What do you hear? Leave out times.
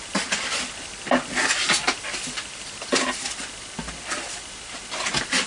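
Light clicks and knocks of small plastic toy trucks being handled and set down.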